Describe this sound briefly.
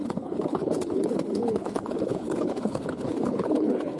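A large group of racing pigeons cooing together in transport baskets: many overlapping coos that blend into one continuous, steady sound.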